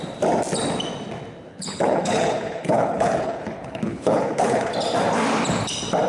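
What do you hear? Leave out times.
Racquetball rally in an enclosed walled court: the rubber ball cracking off racquet strings and ringing off the walls and floor again and again, each hit echoing, with court shoes squeaking on the floor between shots.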